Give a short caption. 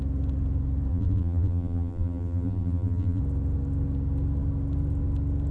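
Kawasaki Mule Pro-FXT side-by-side's engine running steadily as it drives along a snowy trail, a low drone.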